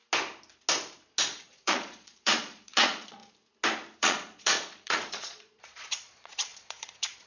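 Restored carpenter's axe chopping into a log, one sharp strike about every half second. From about five and a half seconds in come lighter, quicker knocks as the axe cuts on a workbench.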